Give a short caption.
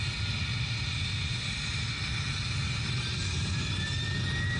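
Boeing 747-400 freighter's four jet engines running at high power on the takeoff roll.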